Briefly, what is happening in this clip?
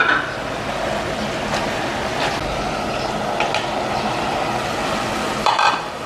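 A wooden spatula stirring water morning glory stems in a metal cooking pot, knocking against the pot a few times with sharp, ringing clacks.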